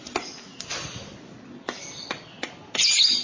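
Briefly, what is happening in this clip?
Lovebirds calling.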